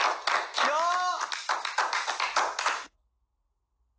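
A small group clapping their hands fast and together, with one voice shouting out about a second in. The clapping and shouting cut off suddenly about three seconds in.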